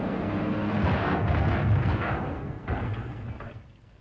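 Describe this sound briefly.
Old car's engine running and speeding up, its pitch climbing.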